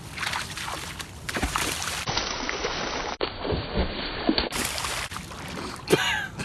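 Lake water splashing and sloshing as a magnet on a rope is thrown into the shallows and hauled back by someone wading, with a few short knocks and one louder splash-like burst late on. The sound changes abruptly several times.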